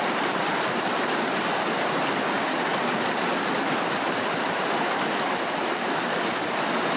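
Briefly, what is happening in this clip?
Mountain river rushing over rocky cascades and a small waterfall: a steady, even rush of water.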